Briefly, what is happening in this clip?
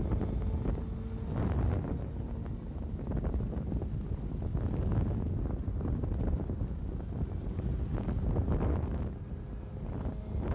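Wind buffeting a phone microphone on a motorcycle at highway speed.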